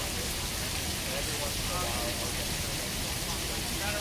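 Steady rushing hiss of falling water, like a fountain, with faint distant voices murmuring through it.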